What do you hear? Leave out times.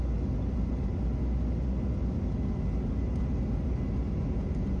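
Boeing 737-900's wing-mounted CFM56-7B turbofan at full takeoff thrust, heard from inside the cabin over the wing: a loud, steady engine roar with a heavy rumble during the takeoff roll, continuing after liftoff into the climb.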